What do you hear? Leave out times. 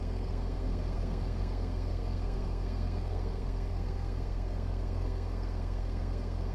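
MAN Lion's City city bus engine heard from inside the bus, running steadily.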